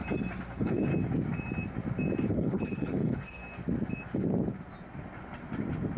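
Heavy machinery rumbling, with a reversing alarm beeping steadily, a little under two beeps a second; the beeping stops about halfway through while the rumble goes on.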